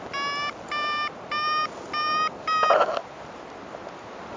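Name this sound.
variometer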